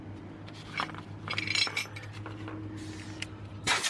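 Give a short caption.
Metal clinks and taps as a brake caliper's bottom bolt is fitted by hand.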